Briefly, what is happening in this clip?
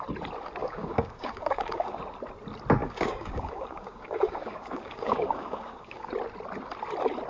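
Canoe paddle strokes in calm river water: the blade dipping and pulling in an uneven rhythm, with splashes and drips, and a few sharp knocks along the way.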